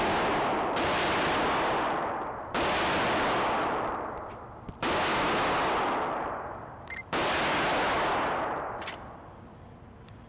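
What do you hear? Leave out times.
Smith & Wesson M&P15 AR-15 rifle fired in slow single shots inside an indoor range.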